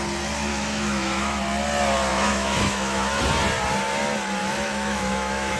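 Pulling tractor's engine running loud and steady with a slight waver in pitch; the sound cuts off abruptly near the end.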